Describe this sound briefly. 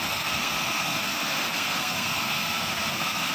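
Large waterfall in full flood: a steady rushing roar of heavy water pouring over a rock ledge.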